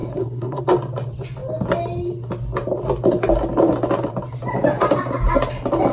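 Light plastic clicks and taps of toothbrushes being handled in a plastic toothbrush holder, over a steady low hum.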